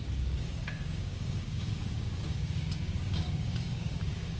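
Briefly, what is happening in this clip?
A metal ladle scrapes and clinks against a steel wok as noodles with bean sprouts and chives are stir-fried, over a steady sizzle. A steady low rumble runs underneath.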